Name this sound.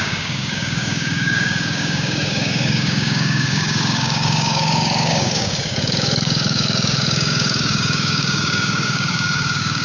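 engine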